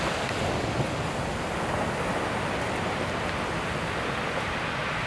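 Pacific Ocean surf washing onto a beach, a steady rush of waves.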